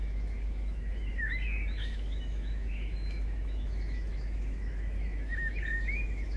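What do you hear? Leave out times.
Small songbirds chirping and calling over and over.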